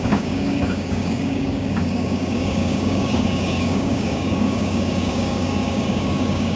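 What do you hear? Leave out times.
Hyundai Robex hydraulic excavator's diesel engine running steadily under working load while the bucket digs into an earth bank, with a few short knocks as it strikes soil and rock.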